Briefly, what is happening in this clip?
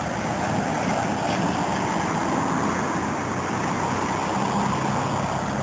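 Steady road traffic noise.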